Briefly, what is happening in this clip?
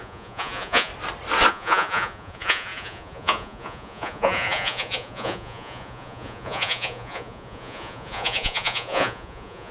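Socket ratchet wrench clicking in quick runs as nuts are undone on the cylinder head of a Lister LR1 diesel engine.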